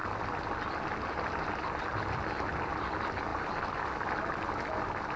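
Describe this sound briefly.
Beef curry simmering in a karahi: steady bubbling and fine crackling as the water released from the meat cooks down in the masala during the kosha (dry-frying) stage.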